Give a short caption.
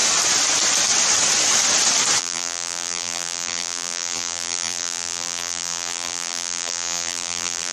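Heavy rain falling steadily, an even hiss of drops on leaves and ground.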